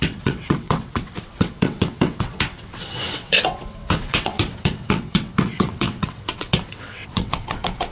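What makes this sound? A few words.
stone on clay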